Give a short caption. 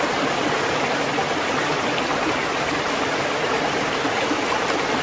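Steady rushing water, an even hiss that holds at one level with no separate rise and fall of waves.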